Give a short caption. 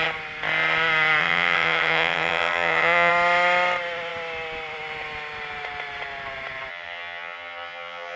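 Twin McCulloch 87 cc two-stroke kart engines at race speed, revving high and dropping off the throttle for corners several times.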